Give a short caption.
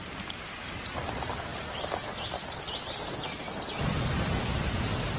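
Steady heavy rain falling.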